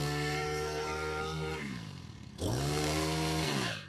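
Makita four-stroke brush-cutter engine revved high and held steady. The revs sink about two seconds in as the throttle is let go, climb again, and drop off near the end.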